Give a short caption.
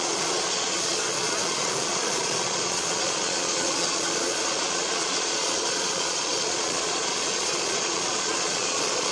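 Steady rushing noise of blown air from a running blower, unchanging in level throughout.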